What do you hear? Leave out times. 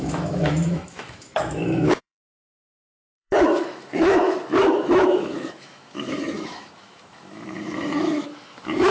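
Large dogs barking in loud, deep, repeated barks.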